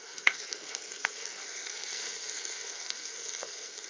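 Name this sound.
frying food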